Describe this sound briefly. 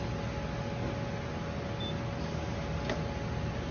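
Print-and-apply box labelling conveyor line running: a steady machine hum broken by a few sharp knocks as cases move along.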